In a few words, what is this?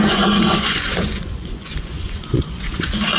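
voice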